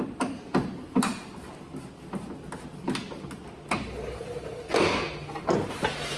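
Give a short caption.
Hand work with a screwdriver on a steel ute tailgate: irregular clicks, scrapes and knocks of the tool, screws and panel against the metal. They grow busier part way through.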